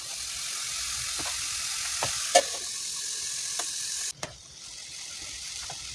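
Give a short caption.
Chopped red onions cooking dry, without oil yet, in an aluminium pot, with a steady sizzling hiss while a wooden spoon stirs and taps against the pot.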